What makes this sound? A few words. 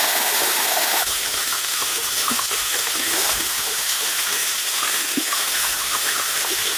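water tap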